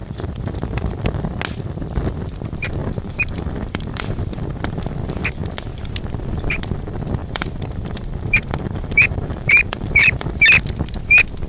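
Mouse squeaks: a run of short, high chirps, sparse at first and coming thick and fast in the second half, over scattered small clicks and scratches like tiny feet scurrying.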